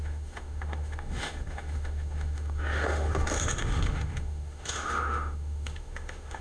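Light, scattered clicks and taps of small metal screws and a hand tool being handled while the clutch cover screws are started by hand, over a low steady hum.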